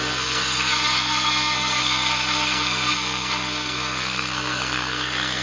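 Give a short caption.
Radio-controlled model helicopter hovering and manoeuvring low: a steady high whirring whine of its motor and rotors.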